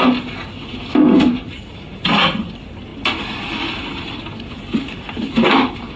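Rear casing of a television being lifted off and put down: a series of knocks, scrapes and clatters about a second apart, the loudest and longest near the end.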